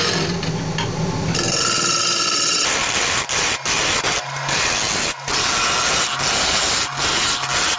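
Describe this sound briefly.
Turning tool cutting a spinning pine blank on a Nova Comet II DR wood lathe: a loud, steady scraping hiss over the lathe motor's hum, in several stretches that change abruptly.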